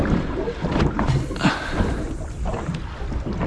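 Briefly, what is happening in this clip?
Wind buffeting the microphone and water slapping against a small boat's hull, with a few light knocks.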